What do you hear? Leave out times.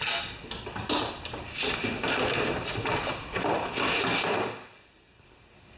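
Clatter and scraping as a push mower is set down off a small wooden wheeled dolly and the dolly is rolled aside on a concrete floor, with knocks and the rattle of caster wheels.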